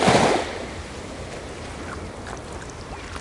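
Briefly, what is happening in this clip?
Waves breaking and washing up the beach, two breaks.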